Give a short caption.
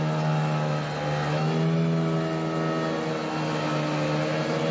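Diesel engines and hydraulics of heavy excavators running on a construction site, one with an earth auger drilling into the ground.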